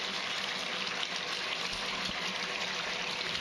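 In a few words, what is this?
bathtub tap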